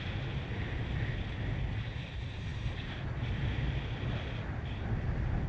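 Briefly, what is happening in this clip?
Wind rushing over an action camera's microphone with the hiss and churn of spray from a speedboat's wake while being towed at speed. A few times a sharp splash hits and the rush drops out briefly before swelling back.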